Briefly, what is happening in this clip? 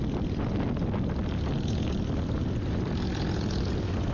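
Motorcycle engine droning steadily at cruising speed, with heavy wind noise on the microphone.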